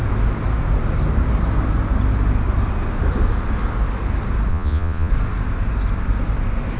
宜蘭市南津里, Yilan County - In the bottom of the track
In the bottom of the track, Traffic Sound, Birds, Trains traveling through
Sony PCM D50+ Soundman OKM II
Yilan County, Taiwan